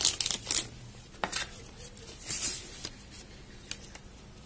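Plastic wrapping crinkling and a cardboard box being handled, heard as several short bursts of rustling and scraping.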